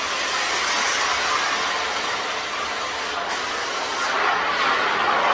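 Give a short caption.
Oxyacetylene cutting torch flame hissing steadily.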